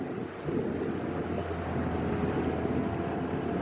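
A boat's motor running steadily with a low hum under the rush of wind on the microphone, a little louder from under a second in.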